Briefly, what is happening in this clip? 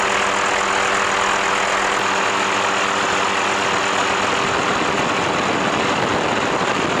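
Helicopter noise: a steady drone of engine and rotor with a thin high whine.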